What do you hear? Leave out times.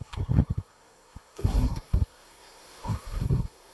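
Wind buffeting the microphone in irregular gusts, with a compact tractor's engine running faintly underneath as the tractor is driven off a flatbed trailer.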